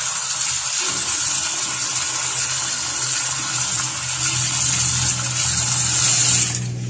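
Tap water gushing from a kitchen faucet into a stainless steel sink as an adenium's roots and caudex are rinsed under it by hand, a steady hiss with a low steady hum underneath. The water sound stops about six and a half seconds in.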